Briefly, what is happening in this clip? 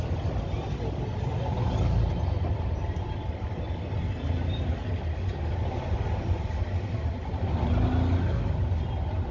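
Auto-rickshaw engine running steadily during a ride through street traffic.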